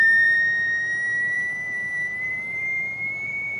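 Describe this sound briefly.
Piezo element in a function-generator-driven coil circuit sounding the sine-wave drive signal as a high, annoying teapot-like whistle.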